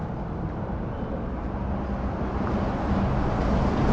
Rijeka, Croatia - Intro Outro 2017 Walking
Walking before...2017